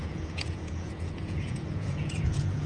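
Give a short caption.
A handful of sharp, scattered metallic clicks and snips from scissors and a utility-knife blade cutting soft rubber lure material, over a low steady background rumble.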